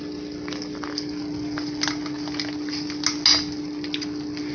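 Rustling and light clicks of a cheese package being handled and opened, with one sharp knock about three and a half seconds in, over a steady low hum.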